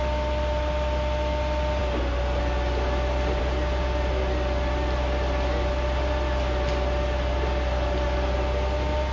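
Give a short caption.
Rottne H20 forestry machine running steadily, with a deep engine hum and a steady high whine from its drive or hydraulics.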